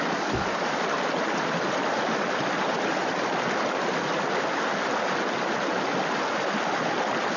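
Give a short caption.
Steady rushing of running water, like a stream.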